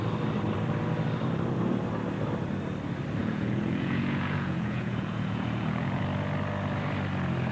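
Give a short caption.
Quad ATV engines running and revving, their pitch climbing and falling again and again as they are ridden under load through sand and water.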